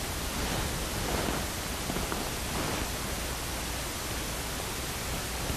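Steady background hiss, with a few faint soft rustles from a painted canvas being handled.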